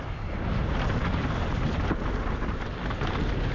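Wind buffeting a helmet-mounted camera's microphone and knobby tyres rumbling over a dirt trail as a downhill mountain bike descends at speed. A few sharp knocks of the bike over rocks and roots stand out from the steady roar.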